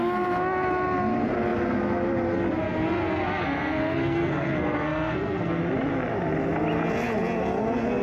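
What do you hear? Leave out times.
Several motorcycle-engined kart cross buggies racing on a dirt track, their engines revving high. Overlapping engine notes climb and drop as the karts accelerate, shift and lift off through the corners.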